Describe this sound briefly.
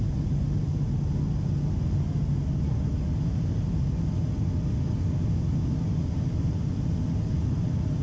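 Jet airliner cabin noise during the climb after takeoff: a steady low rumble of the engines and airflow, with a constant low hum, heard from a window seat over the wing.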